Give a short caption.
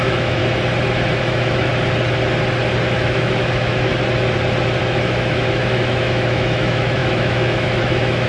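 Electric fan running steadily: an even rush of air with a low motor hum and a thin, steady tone above it.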